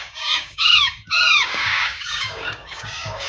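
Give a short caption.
Captive birds squawking: a run of harsh calls.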